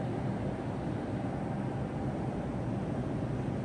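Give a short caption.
New York City subway trains running through the station: a steady heavy rumble of cars on the rails.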